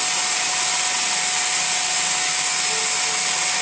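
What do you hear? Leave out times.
CNC milling machine cutting a metal workpiece with a high-speed end mill: a steady hiss of the cut with a steady tone running through it.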